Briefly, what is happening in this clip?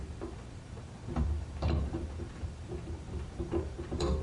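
Metal clicks and clunks from a dial safe's handle and its attached lever being released and pulled back against the lock while the combination dial is turned.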